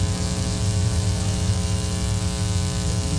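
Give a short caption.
Loud, steady electrical mains hum and buzz, a dense stack of evenly spaced overtones. Faint voices lie buried beneath it.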